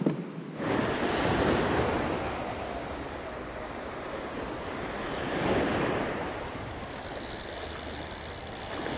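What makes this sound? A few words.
surf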